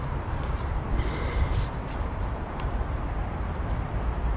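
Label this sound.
ambient noise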